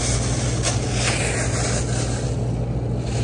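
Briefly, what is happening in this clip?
Steady low hum of background machinery, with a plastic shopping bag rustling faintly a few times as items are bagged.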